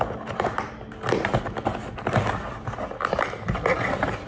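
Small cardboard box being opened by hand: scattered light scrapes, taps and crinkles of the cardboard flaps and packaging.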